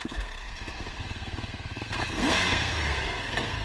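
Dirt bike engines running at idle, close by, with one revving up and getting louder about two seconds in.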